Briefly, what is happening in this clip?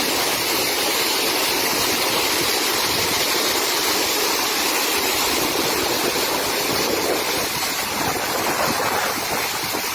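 Floodwater rushing and churning in a torrent, a loud steady noise of turbulent water.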